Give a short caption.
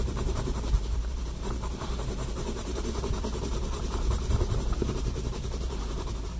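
Pen drawing on paper: faint, continuous scratching strokes of doodling.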